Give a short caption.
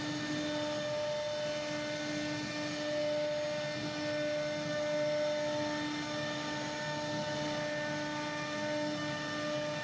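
Three-spindle CNC router running: a low steady hum.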